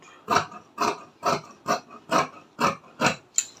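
Dressmaking scissors cutting through folded duchess satin fabric: a run of about seven short snips, a little over two a second, as the blades close stroke after stroke along the measured line.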